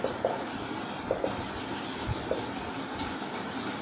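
Dry-erase marker writing on a whiteboard: faint scratching of the tip with a few short squeaks as letters are drawn.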